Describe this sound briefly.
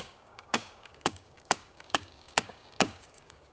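Wood scraping and rubbing.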